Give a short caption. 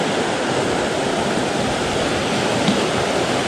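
Mountain trout stream rushing over rocks and a small cascade: a steady, even rush of water.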